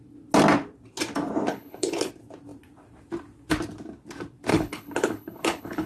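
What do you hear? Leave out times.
Countertop blender puréeing dates soaked in milk. First a scatter of light clicks and knocks as the jug and lid are handled.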